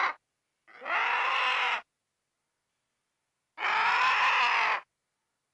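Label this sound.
animal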